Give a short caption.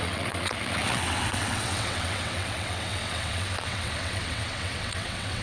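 Fire engine's diesel engine running as the truck drives past, a steady low drone with road noise and no siren.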